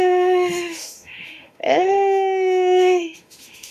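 Toy poodle howling: two long howls, each sliding up at the start and then held on one level pitch for about a second and a half, with a short pause between them.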